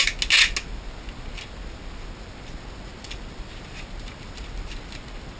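Tape being pulled off a roll of packing tape: a quick run of sharp crackling snaps lasting about a second, loudest just before the end of the run, followed by a few faint ticks as the tape is handled.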